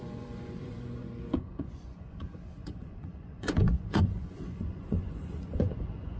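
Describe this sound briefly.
2022 Toyota Corolla Cross driver's power window motor running in one-touch auto mode.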